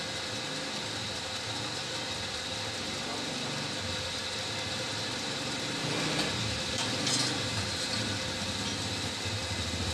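Steady hum of a running motor, with a few short knocks about two-thirds of the way through.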